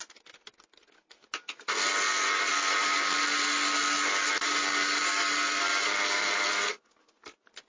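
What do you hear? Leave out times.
Power tools running in three short bursts.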